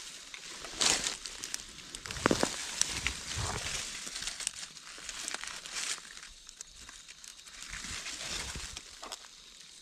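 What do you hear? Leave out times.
Dry leaf litter and twigs rustling and crackling as gloved hands and a knife dig a mushroom out of the forest floor, with scattered sharp snaps and clicks.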